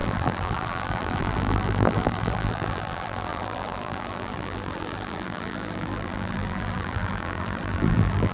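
A car engine idling steadily, with louder gusts of wind rumbling on the microphone about one and a half seconds in and again near the end.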